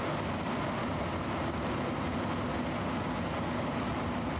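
Rubber-tyred Montreal metro train running at speed through a tunnel, heard from inside the car: a steady, loud rumble with a low hum.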